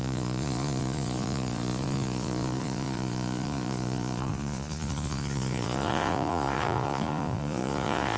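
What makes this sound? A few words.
motorcycle engine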